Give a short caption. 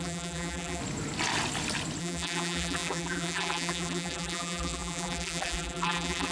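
Hands and feet working through wet mud and shallow muddy water while groping for eels: irregular squelches, splashes and sloshes, some sharper than others.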